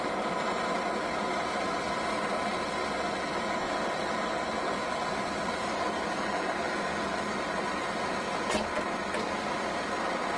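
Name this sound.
gas burner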